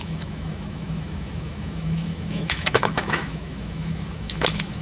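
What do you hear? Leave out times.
Utility-knife blade cutting into a bar of soap.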